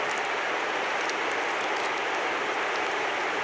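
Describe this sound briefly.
Steady rush of a flowing river, with many light fine ticks over it.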